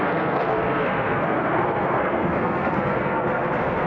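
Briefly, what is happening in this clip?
Twin Pratt & Whitney F119 turbofan engines of an F-22 Raptor in maneuvering flight: a loud, steady jet rush with no letup.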